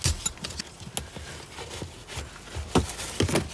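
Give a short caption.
Hands working at a truck's rear seat mount and seat-belt hardware: scattered metal clicks, knocks and rustling.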